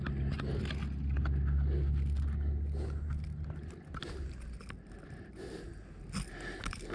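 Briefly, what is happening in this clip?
Metal clicks and scrapes of fishing pliers and a lure's treble hooks as the hooks are worked out of a leerfish's mouth.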